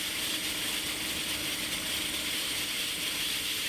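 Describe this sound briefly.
Excavator-mounted hydraulic rock saw, its large circular blade cutting into bluestone, a steady grinding hiss over a steady low hum.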